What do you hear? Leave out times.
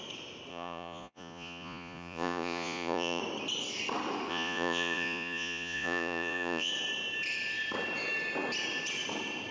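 Tennis rally in a large indoor hall: racquet strikes and ball bounces on the court, heard with the hall's echo, over a person's voice.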